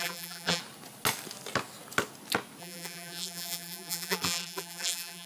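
A string of sharp taps or knocks that come quicker and fainter, then a short pause and three more taps about four seconds in.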